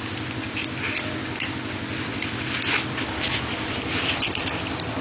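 Light plastic clicks and handling noise as an SD card is pushed into a USB card reader: a string of small, sharp ticks, the sharpest a little under one and a half seconds in, over a faint hum.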